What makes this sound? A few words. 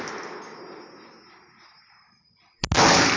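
pistol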